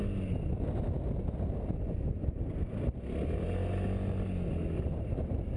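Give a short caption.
Quadro 350D three-wheeled tilting scooter's single-cylinder engine pulling uphill, its note rising and falling again and again as the throttle is opened and eased off. Wind rushes over the chest-mounted camera's microphone underneath.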